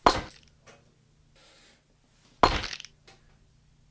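Two sharp impacts about two seconds apart, each loud and sudden with a short ringing tail.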